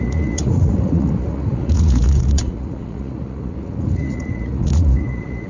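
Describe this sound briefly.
Steady car road noise heard from inside the cabin on a highway, with a few louder low rumbles.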